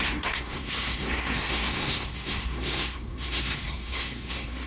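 Panko breadcrumbs shaken out of a cardboard canister into a bowl: a faint, dry rustling patter of small ticks that comes and goes in short runs.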